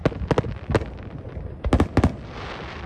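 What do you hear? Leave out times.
Fireworks going off: many sharp bangs in quick clusters over a continuous low rumble.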